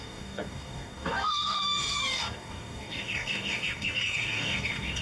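A trapped kitten gives one long, high meow about a second in: it rises sharply, holds and falls away. A quick run of high chirping notes follows in the second half.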